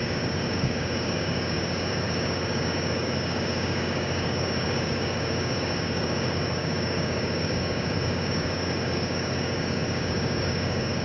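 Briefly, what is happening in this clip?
D51 200, a 2-8-2 steam locomotive, running on the line.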